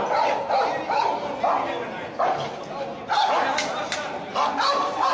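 Police dog barking several times amid loud shouting from a crowd of men.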